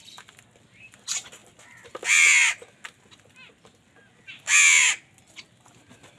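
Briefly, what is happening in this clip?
House crows cawing.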